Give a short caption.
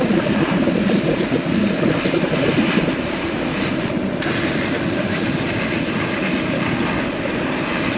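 TIG welding a fusion pass around a steering column tube: a steady low machine hum from the welding setup, with the faint hiss of the arc above it.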